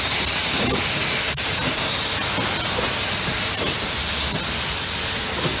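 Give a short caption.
Replica steam locomotive "York" blowing steam with a loud, steady hiss as it pulls past: steam venting from the cylinder cocks low at the front.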